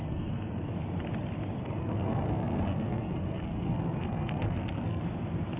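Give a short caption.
Popocatépetl volcano erupting: a loud, steady low rumble with scattered crackles and pops.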